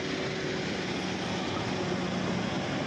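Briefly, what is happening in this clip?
Crawler bulldozers working close by: a diesel engine running, with the rattle of steel tracks, loud and steady.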